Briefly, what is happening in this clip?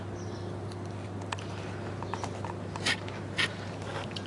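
Scattered small clicks and scrapes of a child eating roasted ribs with her fingers, pulling meat from the bone on a wooden board, over a steady low hum.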